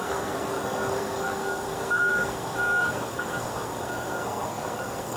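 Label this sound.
reversing alarm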